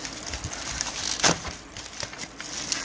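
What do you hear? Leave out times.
Plastic packaging wrap crinkling and rustling as it is pulled and peeled open by hand.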